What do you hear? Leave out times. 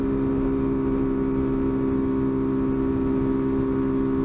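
Small motorcycle engine running steadily at an even cruising speed, its pitch holding level, with wind rumbling on the helmet-mounted microphone.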